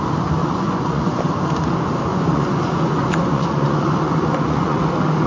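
Steady rumble of engines, airflow and wheels heard inside the cabin of a Boeing 747-400 rolling on the ground after landing, with a couple of faint clicks.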